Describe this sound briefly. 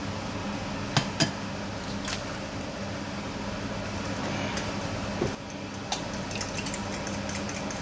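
Raw eggs being beaten by hand in a glass mixing bowl.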